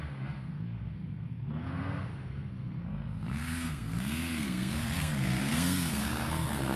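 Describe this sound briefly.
Dirt bike engines revving hard and easing off again and again, the pitch rising and falling with each twist of the throttle as the bikes climb a steep dirt hill under load.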